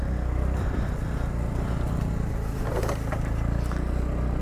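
Motor scooter engine running steadily as the scooter pulls away slowly over a rough dirt trail, a low hum with a short rattle about three seconds in.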